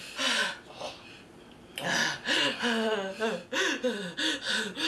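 A woman's pained moaning and gasping as the extra-spicy food burns her mouth: a short outcry in the first second, then a string of rising-and-falling moans over the last three seconds.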